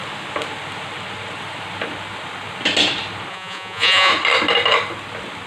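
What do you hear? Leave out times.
Chopped garlic and onion sizzling in a ridged grill pan, with a utensil clattering and scraping against the pan as they are stirred.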